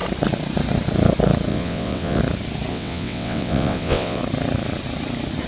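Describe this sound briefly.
House cat purring steadily up close, a soft, low, pulsing rumble.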